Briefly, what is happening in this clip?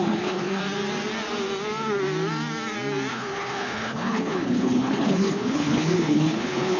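Several small two-stroke moped racing engines running at once, their pitch rising and falling continually as the riders open and close the throttle.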